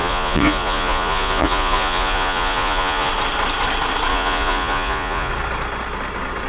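Boat engines idling steadily. There is a soft knock just under half a second in and a sharper, louder knock nearly one and a half seconds in.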